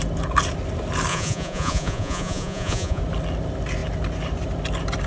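Soft scrapes and rustles of handling and a finger being licked, with a few short strokes scattered through, over a steady low hum inside a car.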